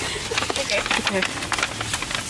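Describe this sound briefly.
Paper crinkling and rustling in quick, irregular bursts as a wrapped gift is torn open, over the steady low hum of a car interior.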